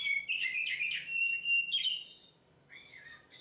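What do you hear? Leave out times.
Oriental magpie-robin (kacer) singing.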